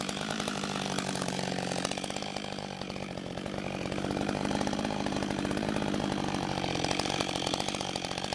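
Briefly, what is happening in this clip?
Husqvarna 562 XP two-stroke chainsaw idling.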